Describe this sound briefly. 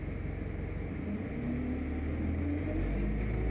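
Bus diesel engine heard from inside the passenger saloon, droning steadily under way.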